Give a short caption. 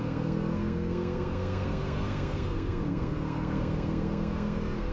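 LS V8 engine accelerating through the gears of a T56 manual gearbox, heard from inside the cabin.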